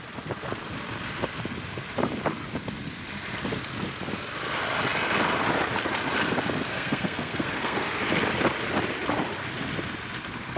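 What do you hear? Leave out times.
KTM Adventure 250 motorcycle's single-cylinder engine running as the bike rides a rough dirt trail, with wind buffeting the microphone.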